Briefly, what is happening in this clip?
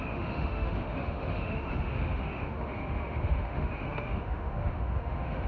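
Wind buffeting the microphone of a camera moving at riding speed on a road, a steady low rumble.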